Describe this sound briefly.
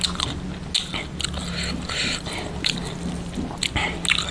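Crunching and chewing of crispy fried chicken close to the microphone.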